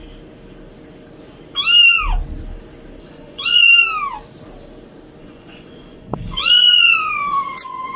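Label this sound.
kitten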